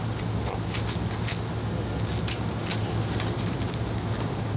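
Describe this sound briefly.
Cardboard shipping box and its plastic and foam packing being handled and pulled at, giving scattered crackles and clicks over a steady low hum.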